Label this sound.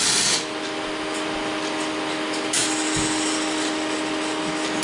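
stepper motor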